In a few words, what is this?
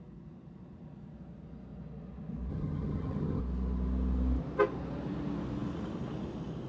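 dump truck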